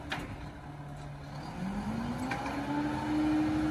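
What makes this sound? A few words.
garbage truck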